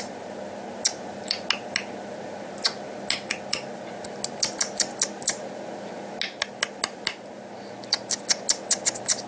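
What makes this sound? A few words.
click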